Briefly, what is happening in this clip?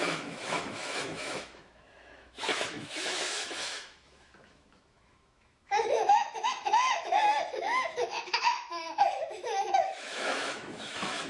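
A baby's belly laughter, high and bouncing, breaking out in fits between loud, harsh nose blows.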